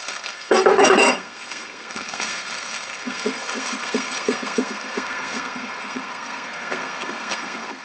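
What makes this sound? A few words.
metal clinking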